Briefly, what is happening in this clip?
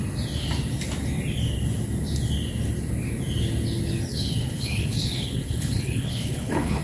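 Small birds chirping outside.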